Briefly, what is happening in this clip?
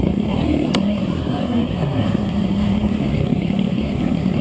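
Dirt bike engine running at full effort, its pitch rising and falling over and over as the throttle is worked through tight trail sections, with the rattle of the bike over rough ground.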